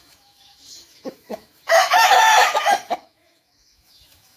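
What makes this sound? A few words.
rooster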